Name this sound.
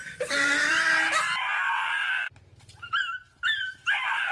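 dog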